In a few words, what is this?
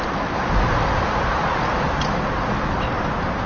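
wind noise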